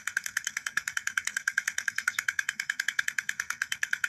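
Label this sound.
toy drum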